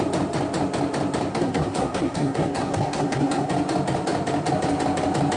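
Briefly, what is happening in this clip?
CNY E960 computerized embroidery machine stitching a design, its needle bar going in a fast, even rhythm over a steady motor hum.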